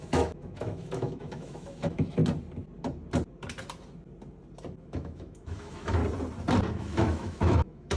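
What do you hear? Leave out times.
Clear plastic fridge bins and glass food-storage containers knocking and scraping against refrigerator glass shelves as they are set in place.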